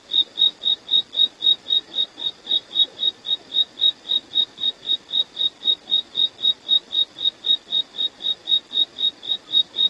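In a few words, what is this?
cricket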